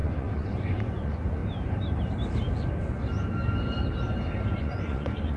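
Small birds chirping, many short high calls, with a thin steady whistle held for a second or two about midway, over a faint low steady rumble.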